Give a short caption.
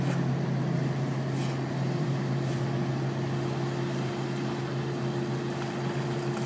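A steady, low engine drone holding the same few low pitches throughout, with a few faint ticks over it.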